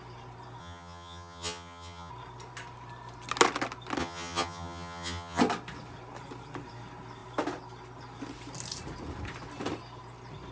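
Scattered short clicks and knocks from a cat being held and handled on a metal exam table, the loudest about three and a half and five and a half seconds in, over a steady hum of clinic equipment.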